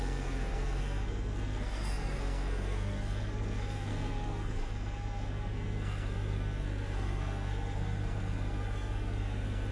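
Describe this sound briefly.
Kioti CK3510 compact tractor's three-cylinder diesel engine running steadily while the front loader works, heard from inside the closed cab.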